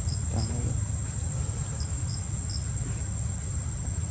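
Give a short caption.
Steady high-pitched insect trill, typical of crickets, with short high chirps coming in little clusters of two or three, over a low steady rumble.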